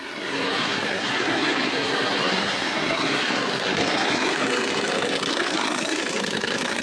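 Hovercraft running fast across water: a steady rushing noise of its engine and fans that swells in over about the first second and then holds.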